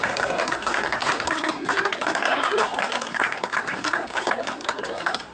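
Spectators clapping in scattered, uneven claps, with several people talking among them.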